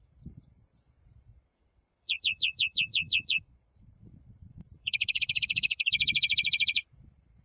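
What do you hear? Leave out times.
European greenfinch singing loudly.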